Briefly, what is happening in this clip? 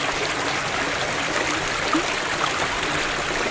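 Small mountain stream flowing and splashing down a series of low rocky steps: a steady, even rush of running water.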